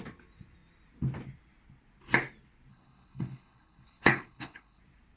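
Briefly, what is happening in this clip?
Knife cutting vegetables on a wooden cutting board.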